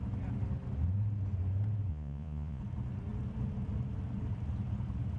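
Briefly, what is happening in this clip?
BMW 318ti's stock M42 1.8-litre four-cylinder engine, breathing through a 4-into-1 header, test pipe and two Cherry Bomb glasspacks, revving hard on an autocross run.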